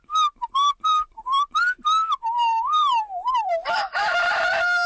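Whistling: a quick run of short, clipped notes, then a wavering, sliding tone, ending in a rougher held tone with a hiss behind it.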